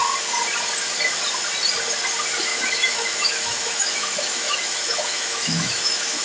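Soap extruder machine's electric motor running with a steady whirring hiss and a faint even hum, and one soft low thump near the end.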